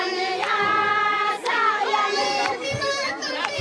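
A group of high voices singing together, with a few sharp claps scattered through.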